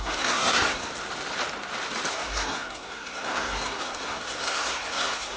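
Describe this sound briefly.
Clear plastic wrapping on a wool carpet roll crinkling and rustling as the roll is unrolled across the floor, in irregular crackles.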